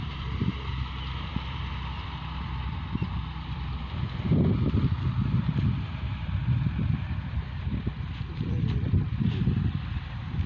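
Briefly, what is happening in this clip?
Massey Ferguson 240 tractor's diesel engine idling steadily.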